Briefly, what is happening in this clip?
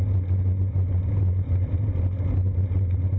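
Steady, loud low rumble of wind and road vibration from a moving bicycle, picked up by a GoPro camera mounted on the bike's seat post.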